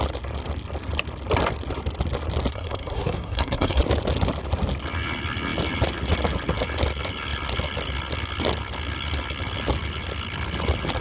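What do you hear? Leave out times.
Wind buffeting the microphone of a camera riding on a mountain bike, with the rattle of tyres on a dirt trail at speed.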